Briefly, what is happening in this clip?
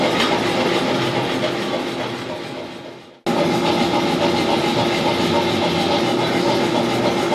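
Gas forge burner running: a steady roar and hiss with a low hum underneath.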